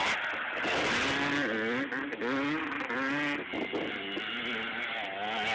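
Motocross bike engine revving hard, its pitch rising and dropping back several times.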